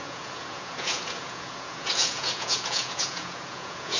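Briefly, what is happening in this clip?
Gloved hands scrubbing and squeezing a wet cloth in a bowl of foamy soapy water: soft squelching and rubbing that comes in three short bouts.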